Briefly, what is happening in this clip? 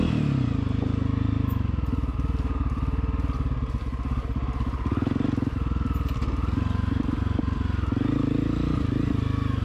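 Honda CRF250F dirt bike's air-cooled single-cylinder four-stroke engine running on a trail ride, its note rising and falling with the throttle.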